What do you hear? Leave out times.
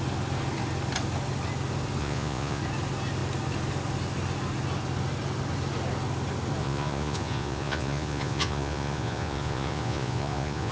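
An engine running steadily with a low drone, with scattered knocks and clanks as a log is rolled and set on a sawmill carriage with a cant hook.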